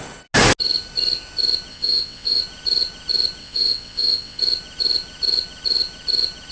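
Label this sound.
cricket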